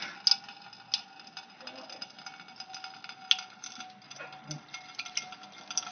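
Thin stream of water poured from a styrofoam cup, splashing into the bottom of an aluminium pressure cooker pot. It stops at the very end.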